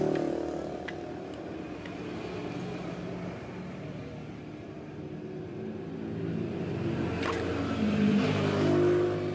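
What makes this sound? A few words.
traffic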